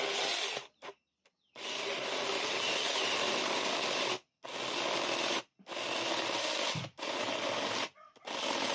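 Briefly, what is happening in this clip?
21-volt cordless mini chainsaw cutting into a log.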